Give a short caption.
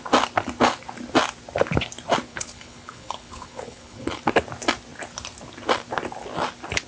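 Close-miked biting and chewing of a Dubai chocolate cake.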